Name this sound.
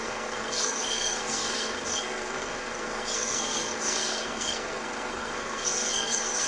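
osprey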